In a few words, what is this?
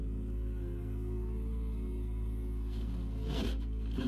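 excavator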